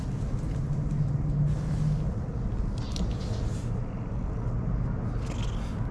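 Cat purring close to the microphone: a low, steady rumble, with a couple of brief rustles about two and a half and five and a half seconds in.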